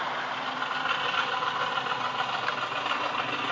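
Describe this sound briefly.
Sound-fitted model class 50 diesel locomotive playing its Coastal DCC engine recording of the English Electric 16CSVT diesel running, from a Zimo MX645 decoder through a small 40×28 mm speaker.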